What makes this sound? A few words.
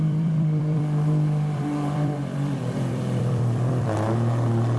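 diesel truck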